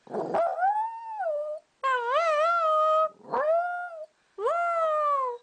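Maltese dog howling, its 'singing': four long pitched howls in a row, each rising and then falling in pitch, with short breaths between.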